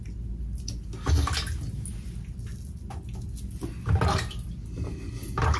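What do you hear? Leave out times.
A few scattered water splashes and drips at a sink, short and separate.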